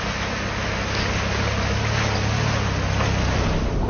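A four-wheel-drive ute's engine running steadily as it drives through a shallow creek ford, with the rush and splash of water around the wheels, slowly growing louder.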